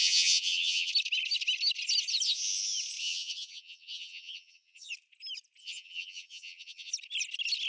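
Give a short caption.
A dense chorus of small birds twittering, many quick high chirps one after another.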